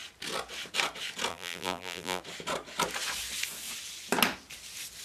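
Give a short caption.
Scissors cutting through stiff brown pattern paper.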